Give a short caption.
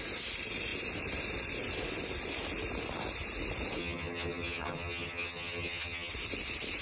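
Raw steak sizzling on a hot cast iron grill-grate pan.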